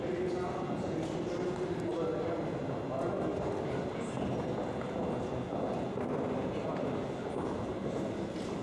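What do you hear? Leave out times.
Murmur of many voices in a large room, with scattered clicks of camera shutters from photographers shooting a posed face-off.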